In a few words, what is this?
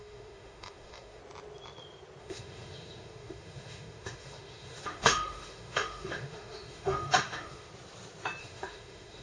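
apple press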